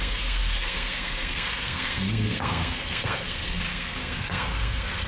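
Tofu, diced tomatoes and chopped vegetables sizzling in hot oil in a frying pan as a spatula stirs them, with a few sharp taps of the spatula against the pan.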